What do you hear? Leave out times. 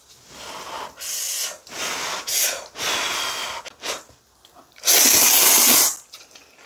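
Close-miked slurping of instant ramen noodles: a run of noisy slurps with pauses between.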